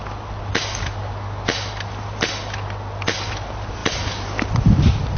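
Airsoft guns firing single shots: five sharp cracks, spaced roughly a second apart.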